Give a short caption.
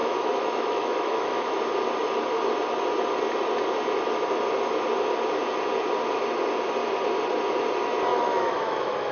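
Stand mixer motor running at medium-high speed, its wire whisk beating egg whites and sugar toward stiff, glossy meringue peaks.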